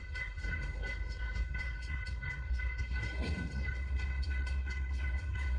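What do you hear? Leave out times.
Freight train passing close at a grade crossing: freight cars rumbling and clattering along the rails.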